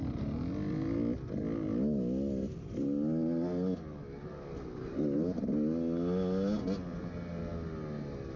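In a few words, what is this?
motorcycle engine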